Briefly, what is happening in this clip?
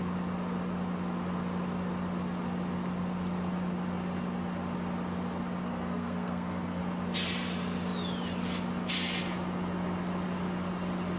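GO Transit commuter train's diesel locomotives idling at a standstill with a steady low hum.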